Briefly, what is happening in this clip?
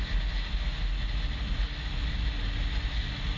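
Motorcycle running steadily at road speed, with heavy wind rumble on the GoPro's microphone.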